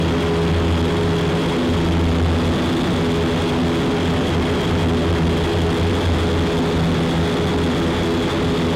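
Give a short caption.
Vertical wind tunnel running at flight speed: a loud, steady rush of air through the flight chamber with the even hum of its fans, several steady tones held under the wind noise.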